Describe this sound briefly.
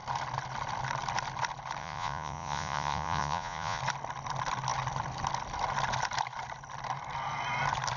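Mountain bike rolling down a rocky, gravelly singletrack: continuous tyre and drivetrain noise with wind rush, heard from a handlebar-mounted camera, steady throughout.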